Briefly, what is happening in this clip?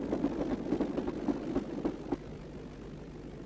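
Diesel locomotive engine running steadily with a heavy rumble over a constant low hum.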